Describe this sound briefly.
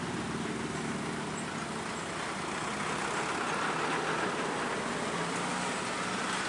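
Slow road traffic climbing a steep hill.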